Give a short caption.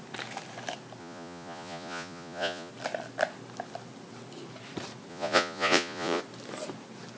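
Plastic crinkling with irregular clicks and crackles as a plastic baby bottle and its parts are handled.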